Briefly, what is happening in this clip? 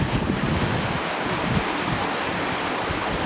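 Steady rush of a fast river flowing around boulders, with wind buffeting the microphone.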